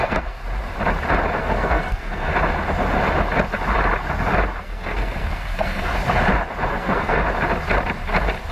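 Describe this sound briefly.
Loud, continuous rush of water spray and wind buffeting a camera mounted on the deck of a stand-up paddleboard as it rides a wave, with a few brief dips.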